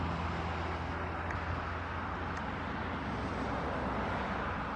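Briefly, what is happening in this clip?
Road vehicle noise.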